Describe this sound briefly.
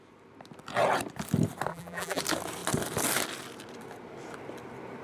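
A cardboard trading-card box being handled and opened by hand.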